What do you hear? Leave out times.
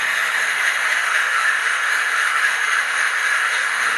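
Märklin H0 V36 model diesel locomotive running, its ESU sound decoder playing a steady diesel engine sound over the running noise.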